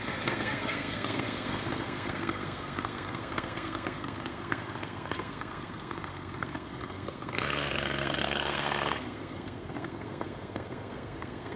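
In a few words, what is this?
ATV engine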